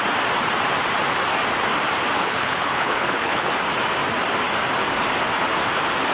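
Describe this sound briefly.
Steady rain falling on a roof.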